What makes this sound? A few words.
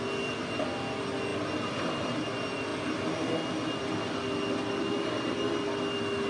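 vacuum cleaner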